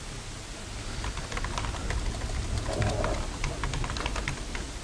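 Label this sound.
computer keyboard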